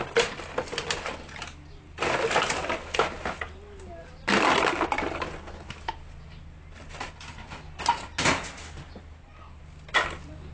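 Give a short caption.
Empty plastic bottles clattering and crinkling as they are handled and dropped into woven plastic sacks, in irregular bursts with sharp knocks now and then.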